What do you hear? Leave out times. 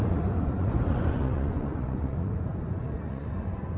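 Sandy's Blasting Bronco steel roller coaster train on a test run, rushing along the track overhead.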